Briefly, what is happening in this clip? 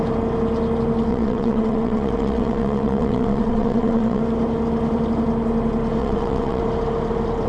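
Small fishing boat's engine running steadily with a constant hum.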